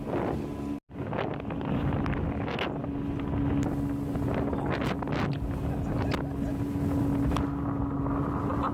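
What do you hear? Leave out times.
Outboard motor of a small speedboat running steadily at speed, with wind buffeting the microphone and water rushing past the hull.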